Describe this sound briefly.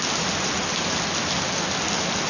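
Steady rain falling: an even, unbroken hiss with scattered single drop ticks.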